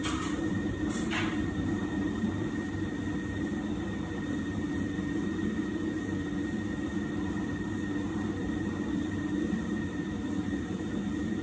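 Large bakery stand mixer running steadily, mixing shortbread dough as it comes together: a constant hum with a thin high whine. A few light knocks about a second or two in.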